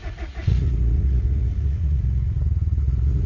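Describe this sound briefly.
A chime rings briefly.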